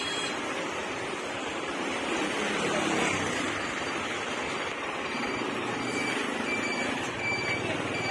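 Steady street traffic noise from buses and auto-rickshaws, with faint background voices and a few short, high beeps in the last few seconds.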